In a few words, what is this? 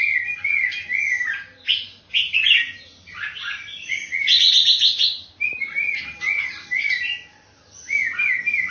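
bulbul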